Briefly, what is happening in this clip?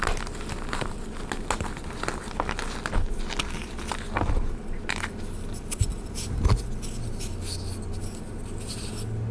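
Reformed gym chalk blocks crushed and crumbled by hand in a tray of chalk powder: irregular crunches and snaps of blocks breaking, with softer powdery squeezing and scraping between.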